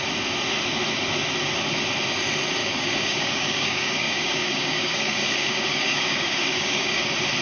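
Hot air rework station blowing a steady hiss of hot air onto a surface-mount chip, heating its solder to desolder it from a laptop motherboard.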